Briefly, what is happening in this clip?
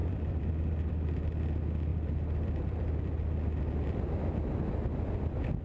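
2012 Victory Vegas 8-Ball's V-twin engine running steadily while riding, heard with wind noise on a handlebar-mounted camera's microphone.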